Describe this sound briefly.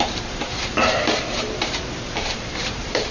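Silver-tip shaving brush working lather onto a bearded face and neck.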